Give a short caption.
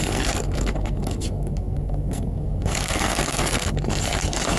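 Clear plastic film wrapping a 12-roll pack of toilet paper crinkling as hands grip and turn the pack over. The crinkling comes in several bursts.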